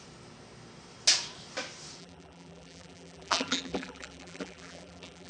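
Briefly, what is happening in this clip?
A metal spoon scraping and clinking against small bowls and a stainless steel pot as seasoning is spooned in.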